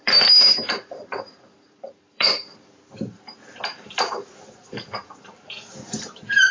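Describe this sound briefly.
Cast aluminium magnetic soft vice jaws being handled and set onto a steel bench vice: irregular knocks, scrapes and clunks of metal on metal.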